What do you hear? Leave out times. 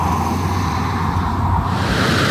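Floodwater pouring over the Burdekin Dam spillway.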